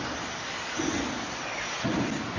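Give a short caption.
Electric 1/10-scale 2WD RC buggies with 17.5-turn brushless motors running on an indoor track.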